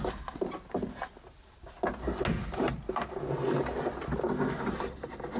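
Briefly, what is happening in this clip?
Irregular clicks, knocks and rustling of plastic wiring plugs, loose wires and a metal gauge cluster being handled as the connectors are plugged in and the cluster is pushed into a car dash.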